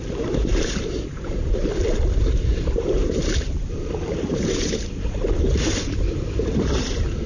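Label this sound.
wading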